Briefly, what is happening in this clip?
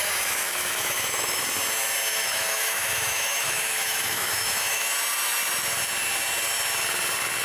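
Electric hand mixer running, its beaters cutting butter into a dry flour, cornstarch, salt and sugar mixture toward a coarse-meal texture.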